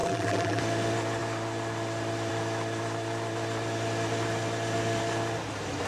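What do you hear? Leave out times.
Motorcycle engine running at a steady note while riding along a road.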